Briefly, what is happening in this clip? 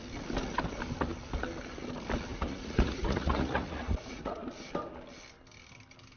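Mountain bike clattering down a rocky trail: tyres knocking over rocks and roots while the chain and frame rattle, with the rear freehub ratcheting when coasting.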